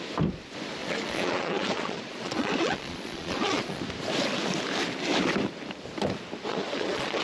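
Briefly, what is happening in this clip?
Rustling and scraping of a nylon gear bag and waders being handled on a pickup's plastic bed liner.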